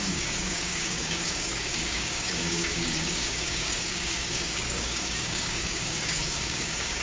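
Pork ribs and backbone sizzling in a little hot oil in a pot, a steady frying hiss.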